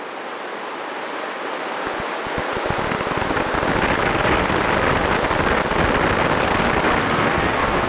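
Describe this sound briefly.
Wind rushing over the onboard camera's microphone as the XK A1200 RC glider dives.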